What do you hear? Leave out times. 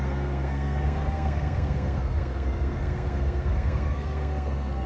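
Kubota tractor's diesel engine running steadily under load while its rear rotary tiller churns a flooded paddy, with a higher whine that wavers up and down. The sound grows slowly fainter as the tractor moves away.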